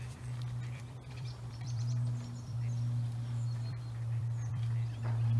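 Outdoor ambience: a steady low hum with faint bird chirps over it.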